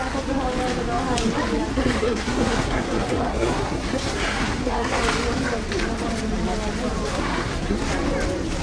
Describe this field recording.
gardens sonority, after the rain, murmur of people